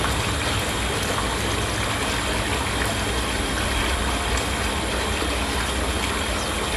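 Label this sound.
background noise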